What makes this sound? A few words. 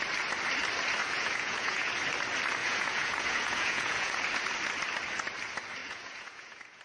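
applause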